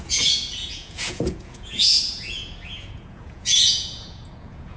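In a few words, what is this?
bird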